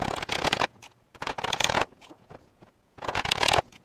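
Three short bursts of rapid hammer taps driving round-headed inch nails through the sheet-metal tin of a wooden beehive roof.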